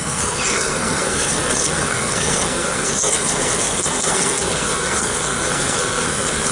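A pressure washer running steadily, its engine droning and its water jet spraying onto house siding, heard faintly.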